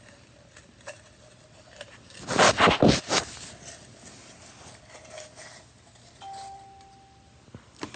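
Paper notes crinkling and rustling as a hand digs one out of a gift jar, with one loud crinkly burst about two and a half seconds in and fainter rustling of the paper slip near the end.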